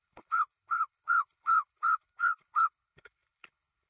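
A herder whistling to drive a flock of goats and sheep: seven short, quick whistles in a row, each rising and falling in pitch.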